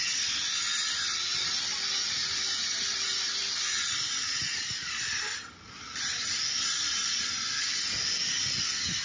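Harsh, hissing high-pitched metalworking noise in two long stretches, breaking off briefly about five and a half seconds in.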